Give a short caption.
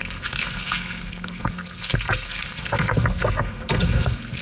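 Choppy water slapping against the plastic hull of a Hobie Outback kayak, with wind rumbling on the microphone and scattered knocks and clicks from gear on the deck.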